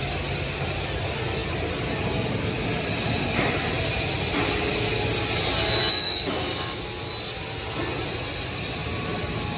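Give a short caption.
Woodmaster five-axis CNC router running a circular saw blade through a solid-wood panel. The spindle runs steadily.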